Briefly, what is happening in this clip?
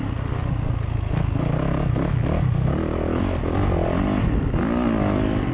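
Motocross dirt bike engine revving hard and falling back again and again as it is ridden round the track, the pitch sweeping up and dropping with each throttle change and gear shift. A steady rush of noise runs under it.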